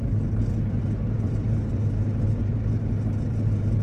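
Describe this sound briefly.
Hydraulic vibratory pile hammer clamped on a steel piling casing, running with a steady deep hum.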